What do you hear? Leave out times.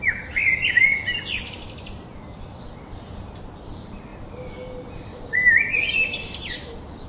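Birdsong.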